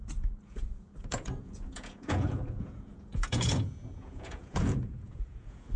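Side compartment doors on a utility van's service body being worked open and shut: a series of about five sharp knocks and latch clacks, the loudest near the middle and about four and a half seconds in.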